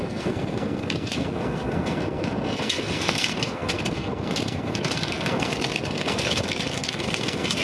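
Wind buffeting the microphone, with the mainsail's loose cloth flapping and rustling as it is hoisted up the mast.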